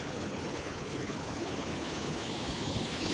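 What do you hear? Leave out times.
Sea surf washing onto a sandy beach, a steady rushing noise, with wind buffeting the microphone.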